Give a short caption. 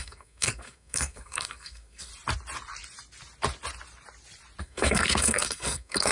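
Thick slime being stretched, squeezed and pressed by hands, giving irregular sticky crackles and pops.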